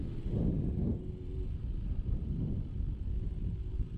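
BMW S1000RR's inline-four engine running at low speed as the motorcycle rolls along, with heavy low wind rumble on the helmet microphone; a steady engine hum fades out about one and a half seconds in.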